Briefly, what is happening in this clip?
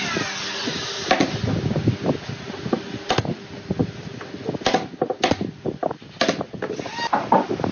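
Electric drill driving screws into pine.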